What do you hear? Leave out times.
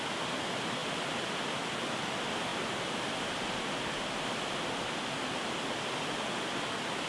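Waterfall pouring over a rock ledge into a pool: a steady, unbroken rush of falling water.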